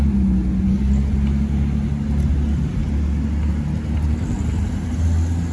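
Steady low rumble and hum of motor traffic, with engine and road noise heard while moving along a busy city street.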